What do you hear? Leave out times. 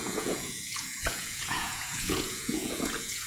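Tap running steadily into a bathroom wash basin, with irregular splashes and knocks as the stream is broken up through most of it.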